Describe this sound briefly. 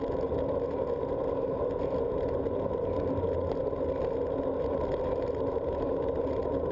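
Steady rush of wind and tyre noise from a road bike moving fast along a bridge's paved bike path, heard muffled through a handlebar-mounted GoPro housing.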